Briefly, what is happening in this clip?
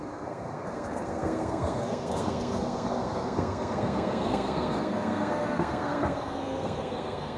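A Crotram TMK 2200 low-floor tram passes close by. Its wheels rumble on the rails and its traction motors whine. The sound swells as the tram goes past.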